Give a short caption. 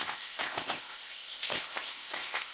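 Rain falling and dripping on forest leaves: a steady hiss dotted with many sharp, irregular drop taps.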